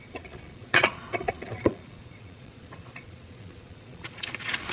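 Handling noise: a few sharp clicks and knocks of small hard objects being picked up or set down, then a stretch of rustling near the end.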